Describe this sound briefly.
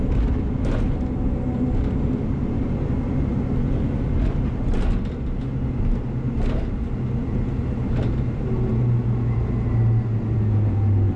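Cabin noise of a moving articulated bus: a steady drone of engine, driveline and road, with engine tones that drift up and down as it speeds up and slows, and frequent short knocks and rattles.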